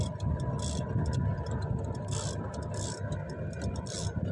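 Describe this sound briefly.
A boat engine running steadily with a low rumble, with faint sharp ticks scattered through it.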